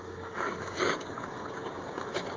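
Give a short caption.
Light scuffs and a few short clicks from a pitcher's shoes on the dirt mound during a wind-up and delivery, over a faint outdoor background hush.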